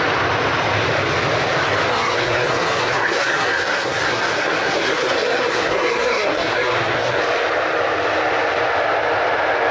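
Airbus A330 airliner's twin jet engines running loud and steady during the landing rollout on a wet runway, mixed with the rush of spray thrown up by the wheels. Two faint tones in the engine noise slowly fall in pitch.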